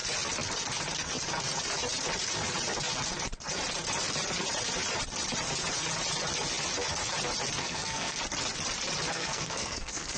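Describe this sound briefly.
Hailstones pelting down hard.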